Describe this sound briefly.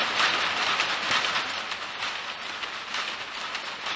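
Power looms running in a weaving shed: a loud, dense, rapid clatter.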